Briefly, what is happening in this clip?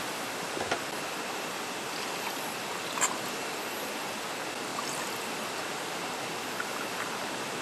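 Steady rush of a valley stream.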